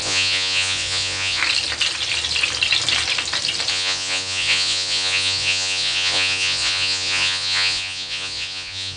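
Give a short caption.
Eggplant slices sizzling and crackling in hot oil in a frying pan.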